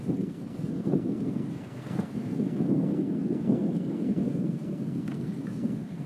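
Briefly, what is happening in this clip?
Rumbling wind and handling noise on a handheld phone microphone, loud and uneven.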